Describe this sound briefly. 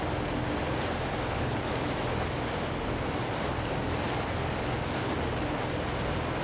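A boat's engine running steadily under way, a constant hum over the rush of water churned up in its wake, with wind on the microphone.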